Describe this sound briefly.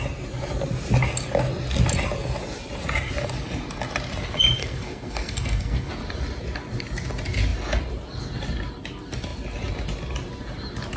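Hand-cranked metal meat grinder being turned, its auger crushing chocolate and pushing it through the cutting plate: faint, irregular clicking and creaking.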